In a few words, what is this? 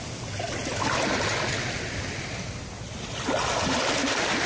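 sea waves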